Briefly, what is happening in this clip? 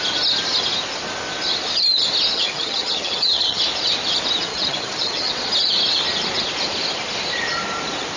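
Small birds chirping and twittering, quick high calls following one another almost without pause, over a faint steady hiss.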